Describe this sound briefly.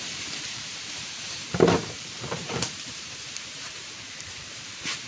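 Steel spanners clinking and knocking on the opened cylinder head of an Escorts tractor engine.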